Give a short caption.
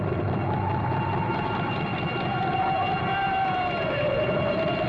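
Aircraft engines running with a steady low drone and a whine that rises and falls in pitch several times.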